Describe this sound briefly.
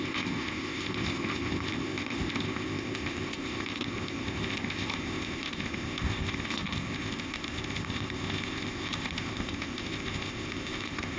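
Supermoto motorcycle engine running steadily at highway cruising speed.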